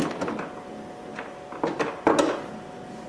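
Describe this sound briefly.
Scattered plastic clicks and knocks from a screwdriver working at the door-pull trim of a car's plastic door panel while the Phillips screws behind it are taken out.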